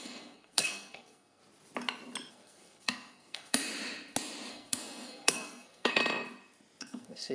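Hand hammer striking a handled slot punch driven into a red-hot steel bar on an anvil, punching a mortise slot through the bar. About a dozen sharp metallic blows, roughly one every half-second to second, each ringing briefly, with a short pause about a second in.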